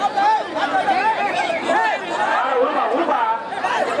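Chatter of many men's voices talking and calling over one another at once.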